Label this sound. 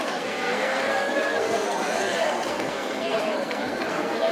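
crowd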